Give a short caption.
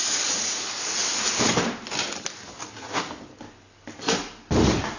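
Packaging being handled by hand: cardboard box sliding and scraping, plastic bags crinkling and rustling, with a run of knocks and clicks as parts are lifted out of a foam packing box.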